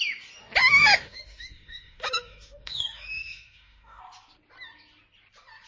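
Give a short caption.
Blue-and-yellow macaws calling: a stream of short chirps and squawks.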